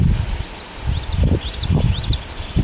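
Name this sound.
insect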